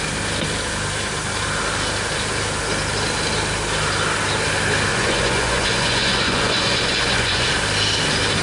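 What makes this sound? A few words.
motorbike engine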